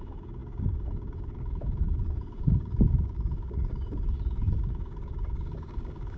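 Wind buffeting the microphone: an uneven low rumble with soft irregular thumps, strongest about two and a half seconds in.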